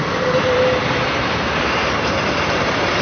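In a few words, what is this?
freight train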